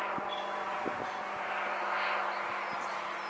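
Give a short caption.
Ultralight aircraft's propeller engine droning steadily overhead.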